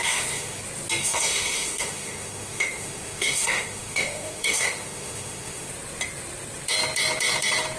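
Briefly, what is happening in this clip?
A spoon scraping and clinking against the side of a steel pot as soaked rice in stock is gently stirred, faint.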